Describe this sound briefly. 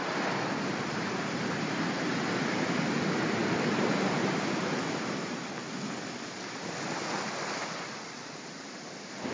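Pacific Ocean surf breaking on a rocky shore, a steady wash that swells and ebbs with the waves.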